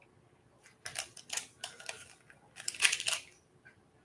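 A pack of buttons being handled: a few clusters of short crinkles and clicks, the first about a second in and the last ending about three and a half seconds in.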